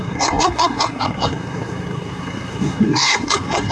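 Small motorbike engine running steadily as the bike rides along. Over it come two clusters of short, high-pitched voice sounds, the first about half a second in and the second around three seconds in.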